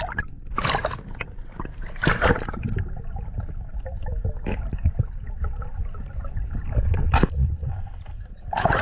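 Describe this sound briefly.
Seawater sloshing, gurgling and splashing around an action camera at the ocean surface, which keeps dipping in and out of the waves, with a steady low rumble and irregular louder surges of water.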